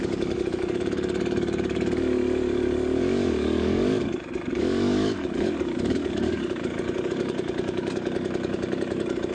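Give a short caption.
KTM 300 XC two-stroke single-cylinder dirt bike engine being ridden, its pitch rising and falling over and over as the throttle is worked.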